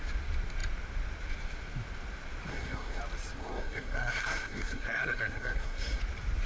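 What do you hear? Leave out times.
A shovel digging into creek-bed gravel under shallow running water, sloshing and scraping with a few sharper strokes, over a steady low rumble.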